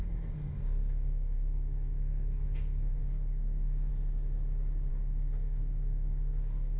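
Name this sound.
engine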